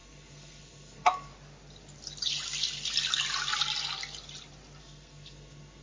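A single sharp knock, then milk poured from a bowl into a wide pan, splashing for about two seconds.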